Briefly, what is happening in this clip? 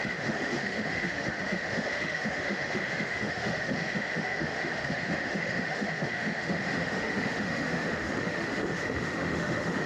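Maunsell SR Q class 0-6-0 steam locomotive 30541 working a train, its exhaust beats quickening as it gathers speed over a steady hiss.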